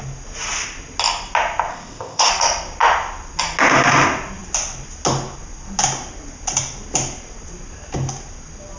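Small metal clicks and taps from a scrench and the bar and chain of a chainsaw being fitted back together, with a louder metal clatter about three and a half seconds in as the wrench is set down on the bench.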